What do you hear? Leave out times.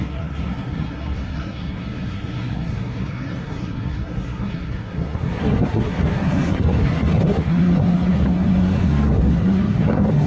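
Small motor vehicle engines running: first a steady engine hum with a clear pitch and repeated knocks.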